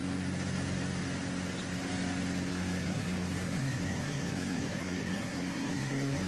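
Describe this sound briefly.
Twin piston engines and propellers of a Cessna 404 Titan (turbocharged, geared Continental flat-sixes) droning steadily, heard inside the cabin in flight. The low hum does not change in pitch.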